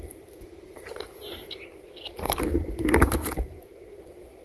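Dry crackling and rustling of moss and forest-floor litter being pulled apart by hand to uncover chanterelles, in one burst of about a second starting some two and a half seconds in.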